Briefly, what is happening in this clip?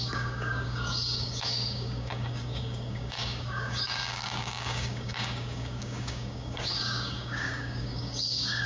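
Dry cat kibble clicking against stainless steel bowls and dropping onto the floor.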